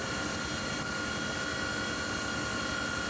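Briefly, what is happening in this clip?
Firefighting helicopter in flight, heard from on board.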